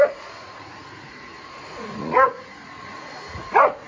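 A dog barks three times, a second or more apart, at a running stick vacuum cleaner. Under the barks, the vacuum's motor runs with a steady hum and a thin high whine.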